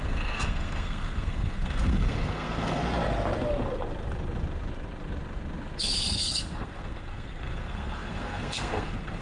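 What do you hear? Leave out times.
Four-wheel-drive ute engine working under load as it climbs through deep, cross-axled ruts, rising in several surges of revs, with the tyres scrabbling in the dirt during the longest surge.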